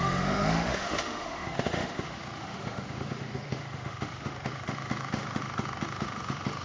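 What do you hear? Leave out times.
Trials motorcycle engine (a Scorpa) revving up and down as the throttle is worked over rough, rocky ground.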